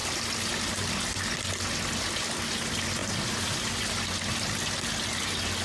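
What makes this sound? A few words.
running water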